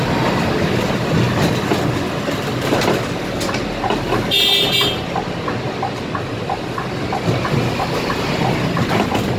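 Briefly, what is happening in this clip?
Cab noise of a Scania K320IA articulated bus on the move: steady engine and road noise with rattles and a few sharp knocks.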